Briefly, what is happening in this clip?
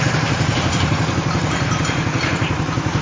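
A small engine running steadily at idle with a fast, even chugging beat.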